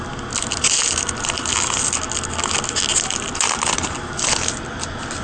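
Foil wrapper of a 2010 Donruss Elite baseball card pack crinkling and tearing as it is pulled open by hand, in irregular bursts. The loudest is a sharp crackle about two-thirds of the way through.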